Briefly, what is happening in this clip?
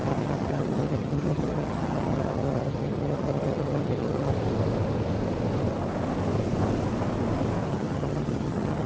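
Loud, steady rush of wind buffeting the microphone in flight on a tandem hang glider, the airflow of gliding flight.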